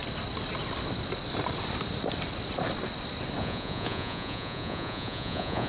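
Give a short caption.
Insects droning steadily at an even high pitch, with a few faint light knocks and rustles scattered through.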